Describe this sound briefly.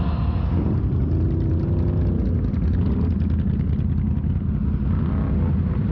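ATV engine running steadily under way.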